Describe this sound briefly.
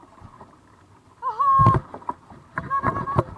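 Kayak paddle strokes dipping into and splashing the water.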